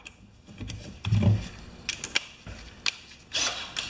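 Metal hand tools handled on a workbench: a dull thump about a second in, then sharp metallic clicks as a ratchet, socket and extension are set down, and a rustle near the end.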